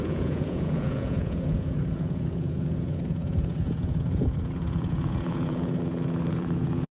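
Enstrom helicopter in flight: steady rotor beat over engine hum, which cuts off abruptly near the end.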